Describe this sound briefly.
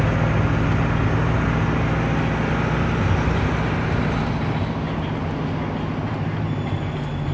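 Air-cooled Deutz F4L912 four-cylinder diesel of an Otokar M-2000 minibus running under way, heard from the driver's cab along with road noise.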